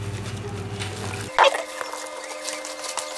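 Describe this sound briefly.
Gloved hand mixing and squeezing shredded vegetables in wet chili paste in a plastic basin, giving scattered soft, wet crackles and squelches.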